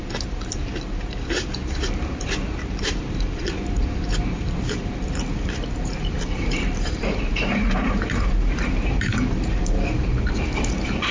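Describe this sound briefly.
Close-miked chewing of chickpea curry and rice: soft wet mouth sounds with many small clicks.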